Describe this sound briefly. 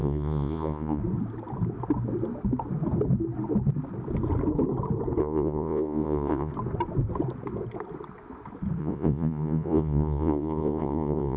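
Loud underwater rumbling and gurgling of water and bubbles around a diver, picked up through the camera's underwater housing, with two short lulls.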